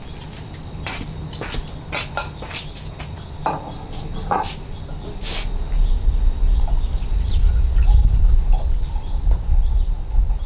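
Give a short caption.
Insects chirring in one steady, unbroken high tone, with scattered clicks and knocks.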